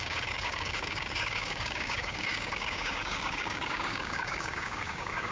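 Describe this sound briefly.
Water gushing steadily out of an irrigation pipe and running over the ground, a constant rushing hiss.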